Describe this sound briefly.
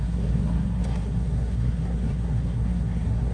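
Engine of an off-road trial vehicle bogged in deep mud, running steadily at low revs.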